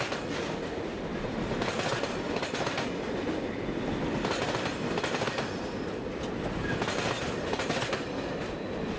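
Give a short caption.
Container flat wagons of a freight train rolling past close by: a steady rumble of wheels on rail with a repeated clickety-clack as the wheelsets pass.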